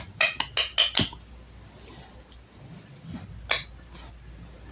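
Sharp clicks and taps of a rose-ringed parakeet's beak pecking at a hard green toy parrot: a quick run of about seven in the first second or so, then one more a few seconds later.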